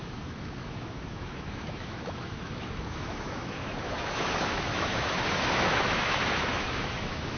Small pier, sound of the waves
Zoom H6 +Rode NT4
Taitung County, Lanyu Township, 29 October 2014, 13:24